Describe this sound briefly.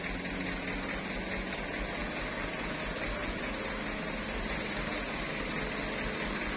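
Diesel engine of a loaded Mitsubishi Fuso Canter oil-palm truck labouring up a soft, muddy slope, with more trucks climbing behind it. The engine note wavers in pitch and grows gradually louder as the truck comes closer.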